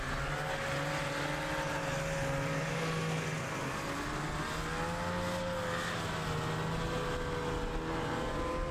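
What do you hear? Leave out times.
Vintage two-stroke snowmobile engines running at speed, their pitch rising and falling as the throttle changes and sleds pass.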